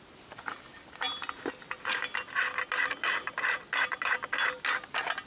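Steel folding entrenching tool being reset by hand: one sharp metal click about a second in, then a run of small clicks and scraping as its lock is worked and the shovel head is moved to a new locking position.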